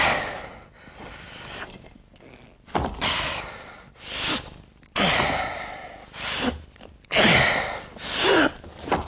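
A man's heavy, laboured breathing and groaning under strain: repeated loud, breathy heaves and gasps, several trailing off into falling groans, the sounds of pushing a great weight.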